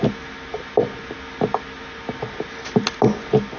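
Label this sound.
perfume atomizer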